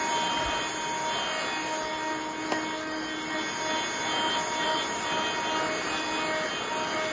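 Hihhy cordless handheld vacuum cleaner running steadily, a constant whine over rushing air, as its nozzle sucks up kitty litter from a bed sheet. A single small click about two and a half seconds in.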